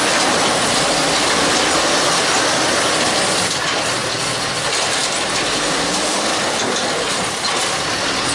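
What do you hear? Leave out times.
Natural-gas engine of a 1994 WhiteGMC WX-64 LNG garbage truck running loud and hard with the truck stopped.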